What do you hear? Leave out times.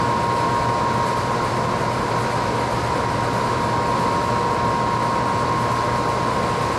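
Steady mechanical droning with a thin constant whine, like a large hall's ventilation.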